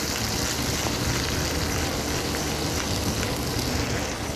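Tomatoes frying in hot oil in a smoking-hot pan: a steady sizzle with scattered small pops, over a low steady hum.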